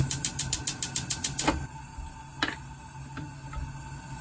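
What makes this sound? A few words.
gas stove igniter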